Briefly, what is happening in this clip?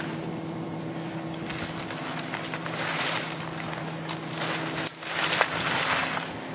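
Irregular crunching and crackling of footsteps in snow and dry brush being trampled, in uneven bursts, over a steady low hum.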